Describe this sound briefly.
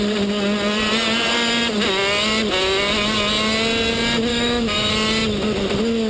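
TM K8 125 cc two-stroke engine of a KZ gearbox kart running hard on track. Its pitch climbs and falls repeatedly as it accelerates, shifts gear and slows for corners.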